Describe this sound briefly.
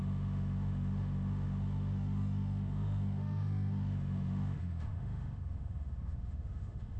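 Motor vehicle engine running loud and steady.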